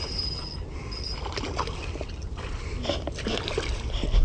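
Hooked Guadalupe bass splashing at the water's surface as it is fought in close to the bank, with scattered splashes and scrapes.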